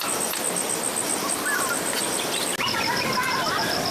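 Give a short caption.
Outdoor rural ambience: an insect's rapid, steady, high-pitched trill with birds chirping.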